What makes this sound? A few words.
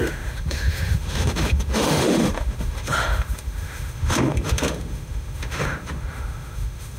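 radius arm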